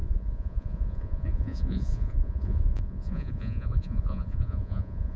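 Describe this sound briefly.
Steady low rumble of a car's engine and tyres, heard inside the moving cabin.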